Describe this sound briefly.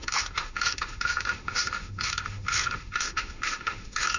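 Hand ratchet wrench clicking in quick runs as it is swung back and forth, tightening the bolts of a new clutch pressure plate onto the flywheel.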